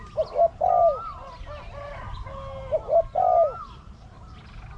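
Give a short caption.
Spotted doves cooing in a long run of repeated low coos, with small birds chirping higher above them.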